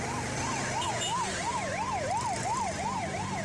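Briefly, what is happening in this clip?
Emergency vehicle sirens.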